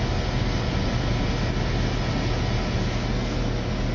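Aircraft engine noise, running steadily: an even, unbroken rush with a constant low hum underneath.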